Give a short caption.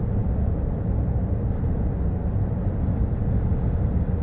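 Scania R440 truck cruising on the road, heard inside the cab: a steady deep drone of the 13-litre straight-six diesel with tyre and road rumble, even throughout.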